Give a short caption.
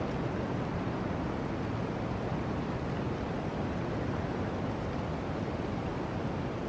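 Blizzard wind blowing through a forest: a steady, even rushing noise with no breaks or separate events.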